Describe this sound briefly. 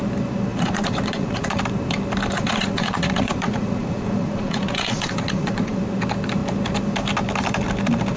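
Computer keyboard typing: quick runs of keystrokes in several bursts with short pauses between them, over a steady faint hum.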